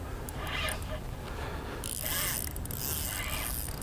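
Spinning reel whirring and clicking while a hooked fish pulls hard on the line.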